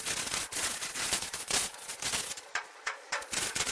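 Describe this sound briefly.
Brown masking paper crackling and rustling as it is pulled out of metal lockers and crumpled, in a dense run of irregular sharp crackles.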